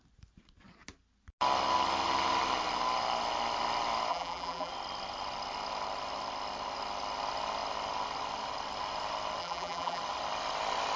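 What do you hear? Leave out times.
Engine of a powered paraglider trike running steadily in flight, with wind noise.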